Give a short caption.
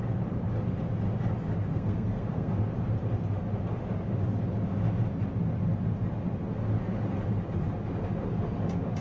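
Elevated rapid-transit train running, heard from aboard.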